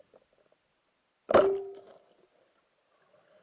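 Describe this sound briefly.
Underwater speargun firing.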